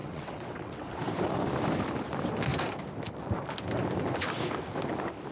Sailing Ambience - Low Wind
Soundscape recording during a sailing trip. In this example, the wind was low so the sail was rarely full and instead flops lazily from side to side. This was the focus of this recording but of course a range of other sounds - waves, creaks, clanks - are heard also.
This was recorded using a Rode NT4 (in a Rycote WS4 blimp) into a Sony PCMD50 in 2007. I was lying on my back with my head against the mainmast and the microphone pointing up in the direction of the mainmast to try and capture the left-right movement of the sail's boom in the stereo image.
The boat's name is Rún na Mara which translates from Irish to 'Secret of the Sea'. The recording was made somewhere along the west coast of Scotland.
boat, rigging, sea